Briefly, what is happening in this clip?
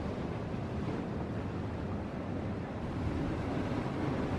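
Ocean surf breaking and washing over a cobble beach.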